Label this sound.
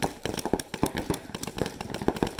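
paintball marker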